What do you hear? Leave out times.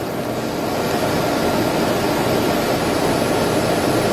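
American Standard Heritage 12 central air conditioner's outdoor condensing unit running: a steady rush of air from the condenser fan over a low, even hum.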